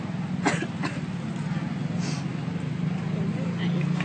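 Busy outdoor-table ambience with a steady low hum and voices in the background. Two sharp, short sounds come under a second in and at about one second, and there is a brief hiss just after two seconds.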